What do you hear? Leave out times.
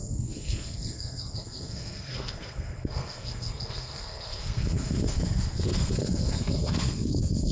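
Crickets chirping steadily in a high, fast-pulsing chorus. Three long swells of low rumbling noise come and go over it, louder than the insects.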